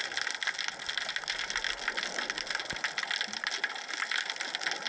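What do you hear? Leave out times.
Underwater noise picked up by a submerged camera in a strong current.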